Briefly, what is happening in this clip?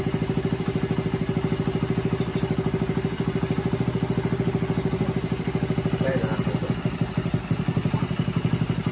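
Custom monkey bike's small engine idling steadily, with an even, rapid pulse.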